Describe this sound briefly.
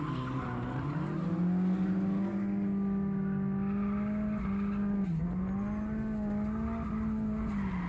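Drift car's engine heard from inside the cabin.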